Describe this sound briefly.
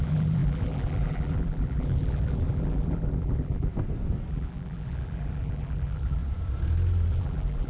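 Vintage cars driving slowly past one after another, their engines running low and loud.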